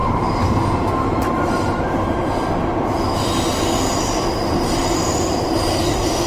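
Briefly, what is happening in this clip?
Running sound heard inside a Heathrow Express Class 332 electric train in its tunnel: a steady rumble of wheels on rail.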